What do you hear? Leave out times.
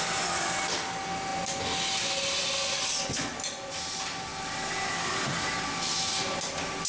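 Steady running noise of a powered-up CNC vertical machining center and the machine shop around it, with a thin steady whine.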